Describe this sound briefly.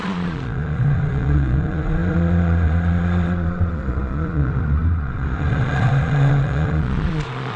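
Exhaust note of a 2017 Honda Civic Si sedan's turbocharged 1.5-litre four-cylinder through an HKS Hi-Power aftermarket muffler, the car accelerating hard in several runs.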